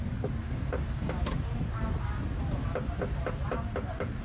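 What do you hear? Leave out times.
Meat cleaver chopping on a wooden chopping block.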